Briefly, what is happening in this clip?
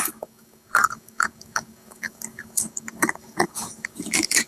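Close-up crunching and chewing of a hard white bar, said by the title to be a salt bar.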